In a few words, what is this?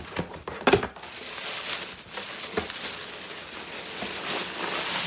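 packing wrap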